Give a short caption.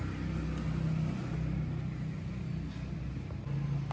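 Steady low hum of an engine running.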